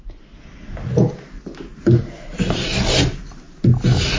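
Small hand plane shaving along a wooden violin bass bar blank, a few scraping strokes, the longest about a second. This is the bass bar being thicknessed down to height.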